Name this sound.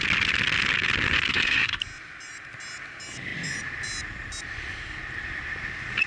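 wind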